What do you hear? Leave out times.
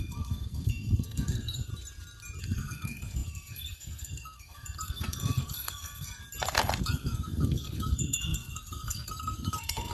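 Goats grazing and browsing leafy shrubs, with rustling and tearing of foliage and occasional goat calls, over a low, gusty rumble of wind on the microphone that comes and goes.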